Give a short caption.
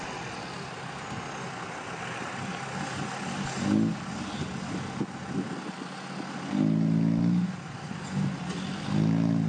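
Kubota farm tractor's diesel engine working, its pitch rising and falling with the load.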